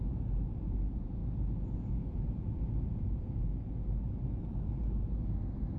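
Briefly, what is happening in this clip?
Jet airliner cabin noise on approach: a steady roar of engines and rushing air heard inside the cabin, with a faint steady whine on top.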